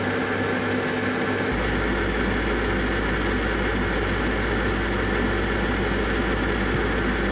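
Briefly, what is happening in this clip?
Metal lathe running steadily, its spindle turning a plastic workpiece while a carbide-insert tool cuts a concave radius into its face.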